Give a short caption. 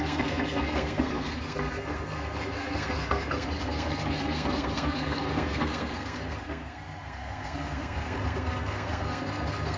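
Cast-metal meat grinder, driven by a belt-wheel flywheel, running steadily as it grinds a bar of soap into powder, with a fast rattling clatter.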